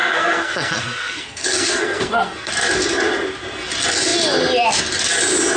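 Battery-powered toy dinosaurs playing recorded roars and growls as they walk, with a child laughing near the end.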